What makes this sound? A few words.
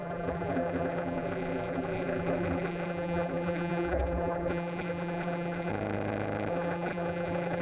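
motorcycle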